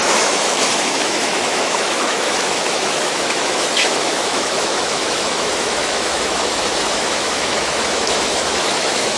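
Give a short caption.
Flood-swollen, muddy river rushing fast and steadily, with a few sharp clicks.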